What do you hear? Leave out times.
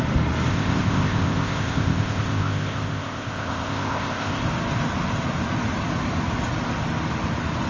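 Crawler combine harvester running steadily as it cuts and threshes rice, a close, loud engine drone.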